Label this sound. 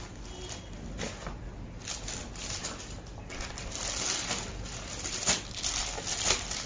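plastic bag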